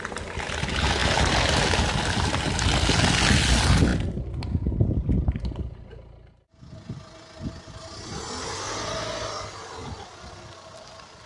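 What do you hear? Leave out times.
A car's tyre rolling over and crushing objects on asphalt.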